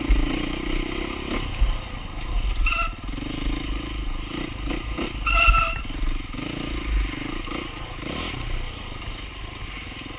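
Dirt bike engine on the throttle, revving up and easing off again and again as the bike is ridden over rough trail, with sharp knocks and clatter from the bike over the bumps.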